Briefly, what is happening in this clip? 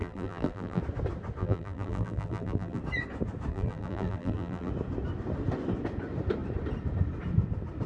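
Heritage railway coaches running along the line, heard from an open carriage window: a steady rumble of wheels on the rails with clattering over the rail joints.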